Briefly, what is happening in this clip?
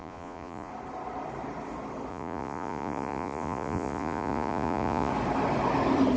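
Class 802 bi-mode express train passing along the platform.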